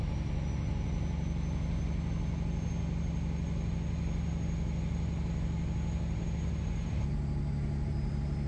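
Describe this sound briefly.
Semi truck engine and road noise heard from inside the cab while cruising on the highway: a steady low drone.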